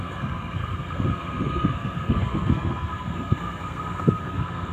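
Steady machinery drone with several held, high whining tones, under irregular low rumbling of wind buffeting the microphone; a single bump about four seconds in.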